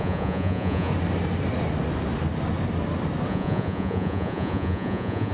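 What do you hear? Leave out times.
Steady low rumble of city street traffic and running vehicle engines.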